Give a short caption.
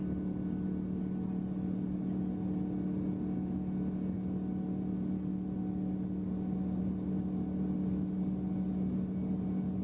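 The Airbus A330-900's Rolls-Royce Trent 7000 turbofan engines at climb power, heard from inside the cabin: a loud, steady drone with a strong low hum and fainter high whines over rushing air.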